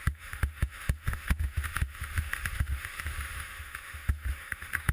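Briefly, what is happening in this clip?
Mountain bike descending a rough dirt trail, heard through a camera on the rider's helmet: a constant stream of jolts and knocks from the bumps over a low rumble and a steady rushing noise.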